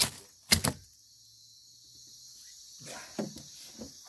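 A few sharp knocks and thumps, two close together near the start and more in the last second and a half, from handling around a fish box of freshly caught fish aboard a small boat. A steady high chirring of night insects runs beneath.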